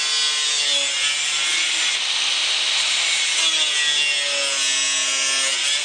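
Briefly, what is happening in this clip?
A 4.5-inch angle grinder with a thin metal-cutting wheel cutting through a car's steel fender arch.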